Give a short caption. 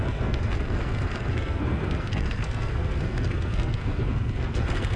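Mountain bike riding fast down a dry, stony dirt singletrack: heavy wind rumble on the camera microphone, with the tyres rolling over loose dirt and stones and scattered clicks and rattles from the bike.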